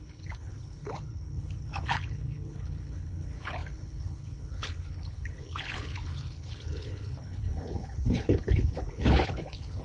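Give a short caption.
Splashing and sloshing in shallow muddy water as hands and a mesh hand net scoop through it.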